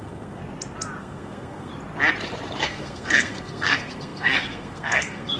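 Hawfinch giving a run of about seven short, harsh calls, a little over half a second apart, starting about one and a half seconds in.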